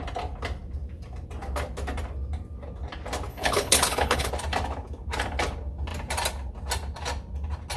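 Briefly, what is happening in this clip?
Rapid small clicks and ticks of a hand screwdriver loosening the mounting screws on a Honeywell panel-mount controller's metal mounting clips, with bursts of metal scraping. A low steady hum runs underneath.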